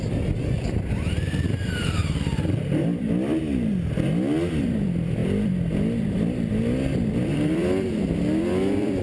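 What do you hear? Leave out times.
Yamaha four-stroke snowmobile engine heard from on board, revving up and down as the throttle is worked.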